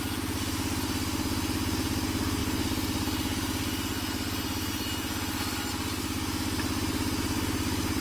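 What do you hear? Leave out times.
Large vertical band saw running steadily with a constant mechanical hum, its blade ripping lengthwise through wooden boards as they are fed across the table.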